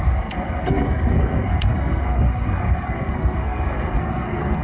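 Wind rumbling on the microphone, with a few small, sharp metallic clicks in the first two seconds as a cap and ball revolver is being capped: percussion caps pressed onto the cylinder's nipples and the cylinder turned.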